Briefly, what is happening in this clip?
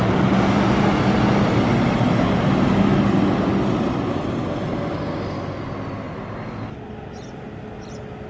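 Heavy fire-truck engines driving past in a string of short clips. First a US Forest Service water tender pulls out close by.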